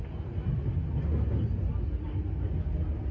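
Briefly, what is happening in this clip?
A Kinki Sharyo/Kawasaki-built MTR Tuen Ma line train running, heard from inside the car.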